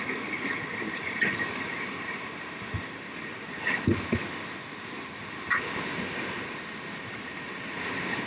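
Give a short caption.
Whitewater of Lava Falls rapid on the Colorado River rushing steadily around a raft, with several sharp splashes of waves breaking over the bow.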